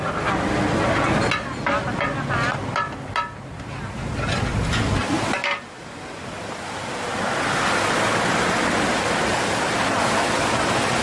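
Two metal spatulas scraping and clinking against a large flat griddle pan as pad thai noodles are stir-fried, a quick irregular run of sharp clinks for about six seconds. Then the clinking stops and a steady sizzling hiss builds up and holds.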